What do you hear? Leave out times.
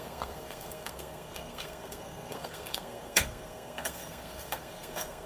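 Water heating in a metal pot toward a boil.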